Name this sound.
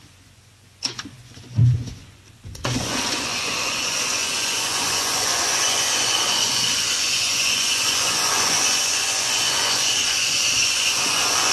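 steam iron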